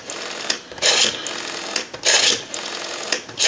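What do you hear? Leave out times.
Rotary telephone dial being wound round and let go digit after digit, pulse-dialing out.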